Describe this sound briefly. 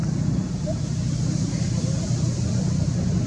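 A steady low rumble of motor traffic.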